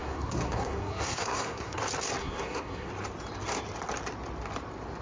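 A person doing press-ups on gravel: a handful of short, faint rustling bursts, fading out after about four seconds.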